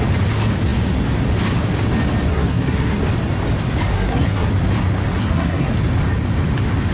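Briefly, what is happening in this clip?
Freight cars of a passing train rolling by, gondolas loaded with pipe and tank cars: a steady rumble of steel wheels on the rails with occasional clicks as the wheels cross rail joints.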